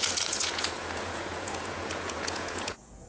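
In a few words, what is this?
frying pan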